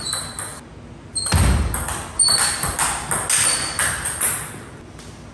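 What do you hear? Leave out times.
Table tennis ball clicking back and forth between paddles and table in three short rallies, each opening with a heavier thump. The clicks come in quick runs with brief gaps between points.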